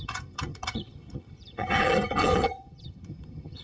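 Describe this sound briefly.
A rod tapping on a thin aluminum can.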